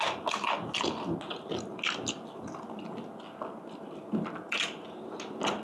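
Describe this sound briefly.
A person chewing and biting into food close to the microphone, with irregular crisp crackles and clicks.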